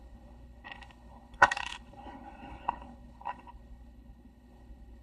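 Small metal lock pins and a pick-type tool clicking against a Euro cylinder while it is being gutted: a few light clicks, and one sharp metallic click with a short ring about one and a half seconds in.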